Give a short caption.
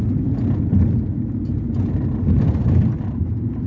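Ford Transit minibus driving, heard from inside the cabin: a steady low rumble of engine and road noise that swells and eases a little.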